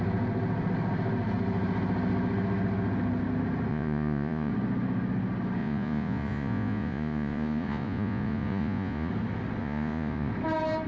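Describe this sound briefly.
Loud, steady drone of heavy diesel machinery running, unchanging throughout.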